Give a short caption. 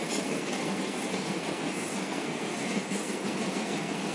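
R142 subway car running at speed between stations, heard from inside the car: a steady loud rumble of wheels on rail with irregular clacks all the way through.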